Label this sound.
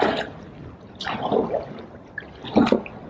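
kayak paddle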